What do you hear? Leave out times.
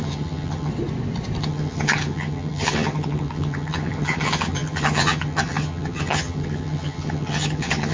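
Light scratching and scattered small clicks as a 3D puzzle model of a train carriage is handled and turned over in the hands.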